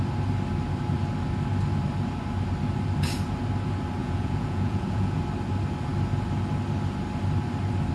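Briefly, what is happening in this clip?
Dumpling-making machine running steadily.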